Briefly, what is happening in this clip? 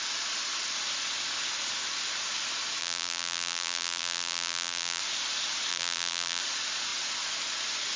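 Ribeye steaks sizzling on a hot electric grill plate: a steady, even hiss that does not let up.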